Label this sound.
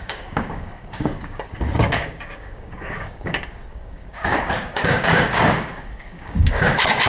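knocks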